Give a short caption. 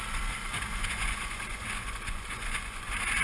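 Suzuki V-Strom 650's V-twin engine running under way, with wind rushing over the microphone.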